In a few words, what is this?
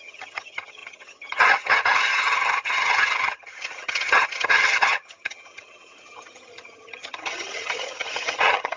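cordless drill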